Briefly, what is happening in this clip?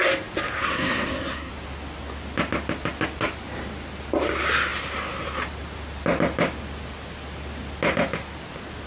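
Thick sponge-cake batter being scraped out of a plastic mixing bowl: several short scraping strokes broken up by quick runs of sharp taps and clicks against the bowl.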